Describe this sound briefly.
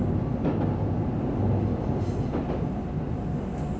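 JR 313 series electric train running, heard from its cab: a steady rolling rumble with wheels clicking over rail joints and some wheel squeal on the curves.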